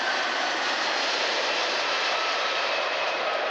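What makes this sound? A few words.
jet airliner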